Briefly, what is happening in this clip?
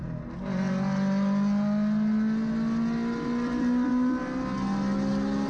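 Honda Civic EK4's four-cylinder VTEC engine running hard at highway speed, heard from inside the cabin.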